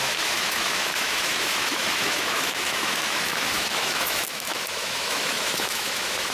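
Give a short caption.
Flash-flood water front surging over a dry gravel wadi bed: a steady rushing hiss full of small crackles and pops.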